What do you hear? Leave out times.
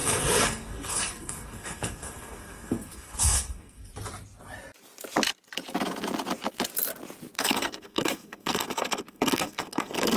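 Small metal hand tools clinking and rattling in quick clicks and jangles.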